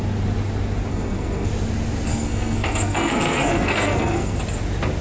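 Heavy diesel vehicle engines running with a steady low hum. About two and a half seconds in, a louder hissing, clattering burst lasts roughly a second.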